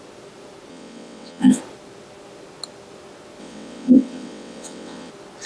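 Computer mouse clicking a few times, a second or two apart, against near silence, with two louder dull knocks in between and a short breathy hiss near the end.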